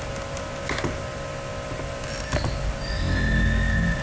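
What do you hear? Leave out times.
A few separate computer keyboard and mouse clicks, sparse and faint, over a low steady hum.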